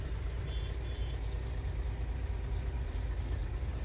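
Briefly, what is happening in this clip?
Articulated rock truck's diesel engine running, heard from inside the cab: a steady low drone.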